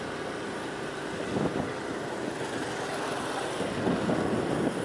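Steady vehicle and road noise with wind on the microphone.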